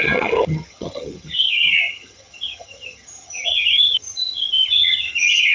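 Small birds chirping faintly in short, scattered high calls. A louder, denser sound cuts off abruptly about half a second in.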